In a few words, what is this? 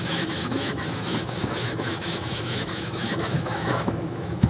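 paper rubbing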